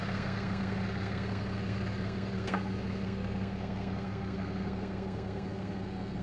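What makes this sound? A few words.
truck engine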